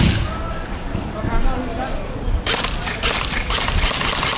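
Airsoft guns firing in a rapid string of sharp snapping shots, about five or six a second, starting a little past halfway through.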